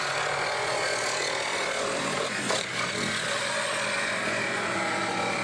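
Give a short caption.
Power tool running continuously as it cuts through a refrigerator's sheet-metal cabinet, its pitch wavering under load.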